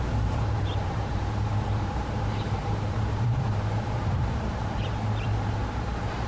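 Steady low background hum with a few faint, short high chirps scattered through it.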